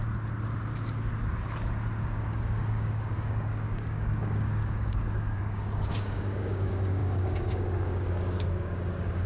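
Steady low drone of road traffic, with a few faint sharp clicks in the second half.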